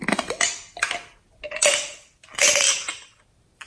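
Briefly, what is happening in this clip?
Hard plastic toy containers being handled: a run of clicks and short scraping rattles in bursts.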